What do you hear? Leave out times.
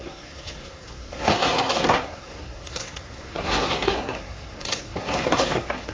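Clams clattering shell on shell as they are taken by the handful from a plastic bowl and dropped into a wide pan of paella.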